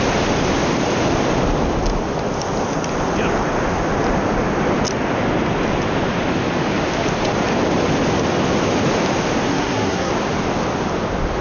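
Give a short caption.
Surf breaking on the beach: a steady wash of waves.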